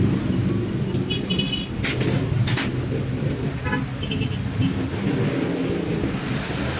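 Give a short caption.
Steady low rumble of motor vehicles running nearby.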